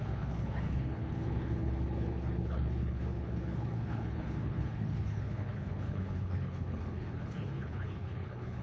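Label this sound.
bus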